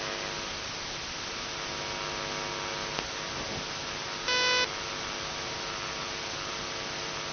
Svalbard, Svalbard and Jan Mayen - SvalSat, Svalbard Satelite Station
The recording is from the electromagnetic noise picked up at the NASA Satelite station.
Longyearbyen, Svalbard and Jan Mayen, 10 October 2011, 12:20